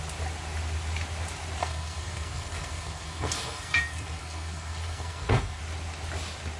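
Kitchen utensils and cookware being handled over a steady low hum and faint hiss: a ringing metallic clink about three and a half seconds in, then a sharper knock about a second and a half later.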